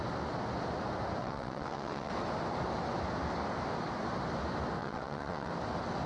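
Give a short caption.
Steady outdoor rushing noise: wind buffeting the microphone over the wash of choppy water.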